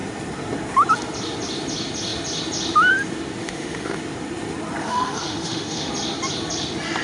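Outdoor ambience with a few short rising chirp calls, two close together about half a second in and a louder one about two and a half seconds in, over a steady high, rhythmic pulsing at about five beats a second that stops and starts again.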